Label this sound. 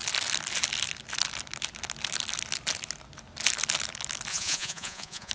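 plastic bag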